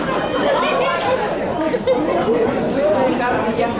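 Several people talking over one another, a steady hubbub of overlapping voices with no single speaker clear: spectator chatter close to the microphone.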